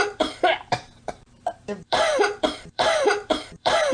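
A person coughing over and over in quick hacking bursts, a few coughs a second, with a pause of about a second early in the run. The coughs are acted for a sick character.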